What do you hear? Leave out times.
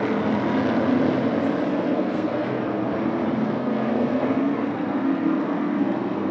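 Field of modified race cars running laps around a short oval, their engines blending into one steady, loud drone.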